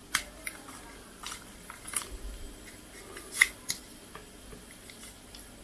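Small sharp clicks and snaps of a tight plastic camera holder being worked off a RunCam 2 action camera, about half a dozen in all, the loudest about three and a half seconds in.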